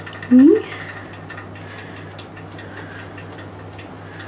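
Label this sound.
ticking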